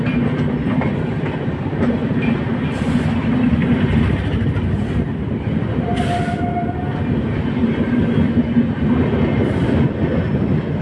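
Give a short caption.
A passenger train of LHB coaches rolling past at speed: a steady loud rumble with the rhythmic clack of the wheels over the rail joints.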